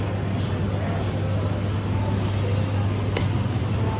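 Steady low hum and background noise of an indoor public space, with faint distant voices. A single sharp click about three and a half seconds in comes as a plastic coffee cup is handled in the vending machine's pickup slot.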